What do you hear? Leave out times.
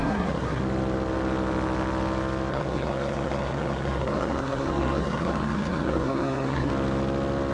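Paramotor engine and propeller running steadily in flight, a constant, even pitch with only slight swells in power.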